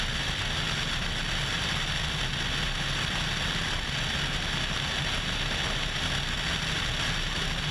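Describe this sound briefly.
Cessna 172SP's four-cylinder Lycoming IO-360 engine and propeller running steadily in flight, heard through heavy rushing wind on a camera mounted outside the airframe.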